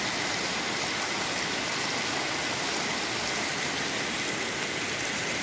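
Glacier-fed mountain stream rushing over rocks: a steady, even rush of water close by.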